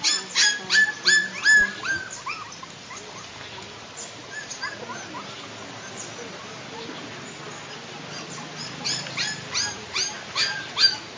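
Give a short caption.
Puppy whimpering in two bouts of rapid, high-pitched cries, each cry falling in pitch.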